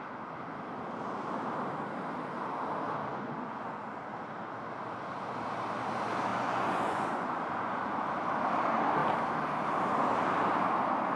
Thorley Lane over Ringway Road
Lots of cars passing under
Ringway, Greater Manchester, UK, 30 September 2010, 18:07